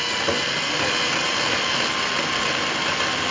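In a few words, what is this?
blender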